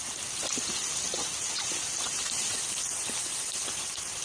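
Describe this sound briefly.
Wood fire with baklava warming on its embers, crackling and sizzling in faint, irregular pops over a steady hiss.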